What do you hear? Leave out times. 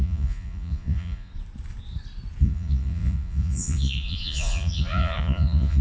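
Small birds chirping and singing in short high phrases.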